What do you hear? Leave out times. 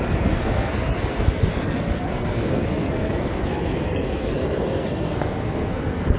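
Surf breaking and washing up the sand, with wind buffeting the microphone in the first part.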